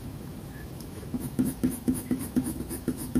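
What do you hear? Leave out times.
Faber-Castell Polychromos colour pencil (Warm Grey III) scratching faintly on hot-press watercolour paper in quick, short strokes, as fur strands are drawn.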